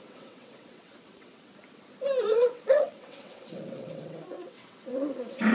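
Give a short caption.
Border Collie puppies making play noises.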